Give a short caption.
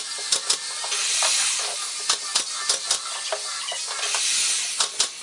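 Pneumatic brad nailer firing nail after nail into pine boards: many sharp snaps, sometimes in quick runs.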